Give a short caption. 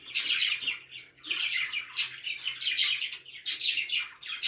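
Pet birds chirping in quick, high calls, over and over with short pauses.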